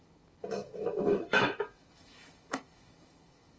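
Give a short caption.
A spatula scraping and knocking against a frying pan as it is drawn out from under a souffle pancake.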